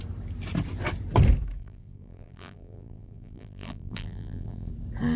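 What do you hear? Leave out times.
A person climbing into the driver's seat of a van, with shuffling and light knocks.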